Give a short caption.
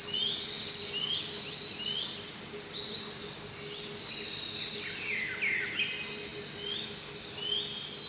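Dawn chorus of several songbirds: dense, overlapping short chirps, trills and quick downward-sweeping notes.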